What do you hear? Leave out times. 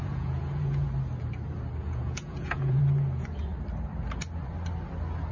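Handling noise from an airsoft M1928 Thompson replica: scattered small clicks and knocks as the gun's body and controls are handled, over a steady low hum.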